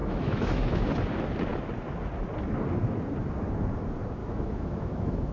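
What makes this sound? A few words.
rumble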